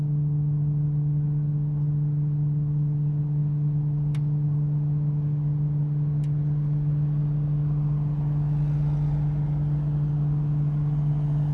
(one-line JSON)
{"title": "Porto, Rua Ferreira Borges - low frequency at Hotel de Boles", "date": "2013-10-02 13:52:00", "description": "air vent located at street level blasting very hot air from the basement (very likely from laundry of the hotel), making constant hum. the grating of the vent expands in the hot air stream, bends and crackles.", "latitude": "41.14", "longitude": "-8.62", "altitude": "42", "timezone": "Europe/Lisbon"}